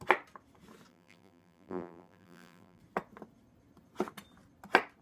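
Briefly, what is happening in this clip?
Chef's knife cubing peeled butternut squash on a wooden cutting board.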